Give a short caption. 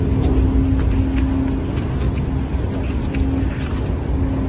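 Crickets trilling steadily in a high, finely pulsing chirr over a low rumble.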